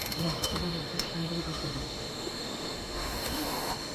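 Crickets singing in a steady, unbroken high-pitched drone, with faint low voices underneath during the first couple of seconds.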